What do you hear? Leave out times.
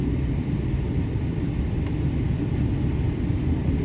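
Boeing 777-300ER's GE90 engines heard from inside the economy cabin while the airliner taxis onto the runway: a steady deep rumble.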